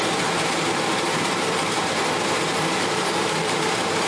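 Wurlitzer theatre organ's electric blower running: a steady, loud rush of air over a low, even hum.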